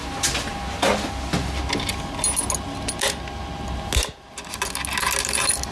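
A bunch of keys jangling and a series of sharp plastic clicks as a reset key is turned in a fire alarm manual call point to reset it. The loudest click comes a little after four seconds in, and the keys rattle in a quick cluster near the end.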